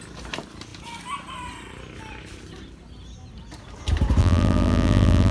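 Yamaha NMAX scooter's single-cylinder engine firing up a little over three and a half seconds in, after a few faint clicks at the ignition, then idling steadily with a fast, even pulse through a JVT aftermarket power pipe exhaust.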